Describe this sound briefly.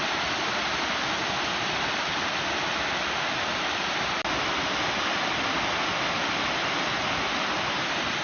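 Steady, even rushing hiss that starts abruptly and holds unchanged throughout, with no clicks or pauses.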